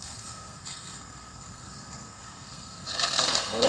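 Near quiet for about three seconds, then a steady whir comes in sharply and keeps building: the small brushless electric motor and propeller of a foam RC trainer plane as it rolls along the asphalt runway. A man calls out just before the end.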